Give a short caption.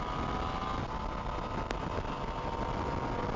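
Motorcycle engine at steady cruising speed on the freeway, its note faint and slowly drifting under a loud, constant rush of wind on the camera microphone.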